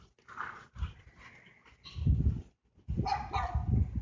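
Dutch shepherd barking in a few short, separate barks, the strongest a little past halfway and another near the end.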